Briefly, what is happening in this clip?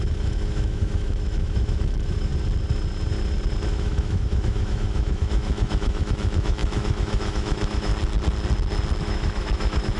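Helicopter in flight: a steady heavy rumble with a constant turbine whine.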